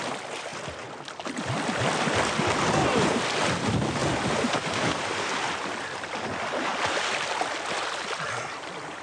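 Water splashing and churning as an inflatable kayak is thrown about and upset in shallow sea water. The splashing builds about a second in, is loudest through the middle, and eases off near the end.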